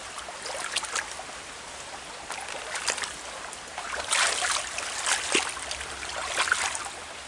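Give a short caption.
A small muddy stream running and trickling over its bed, with frequent short clicks and splashes over it.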